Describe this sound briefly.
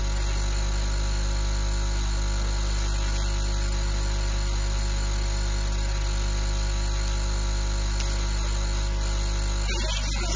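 Steady electrical mains hum and buzz: a low hum with a long ladder of evenly spaced overtones, unchanging in pitch and level.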